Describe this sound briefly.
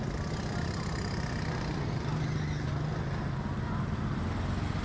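A small engine running steadily, with voices in the background.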